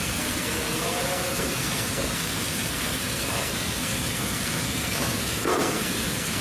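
Steady hiss of falling water, with faint voices in the background and a short, louder voice about five and a half seconds in.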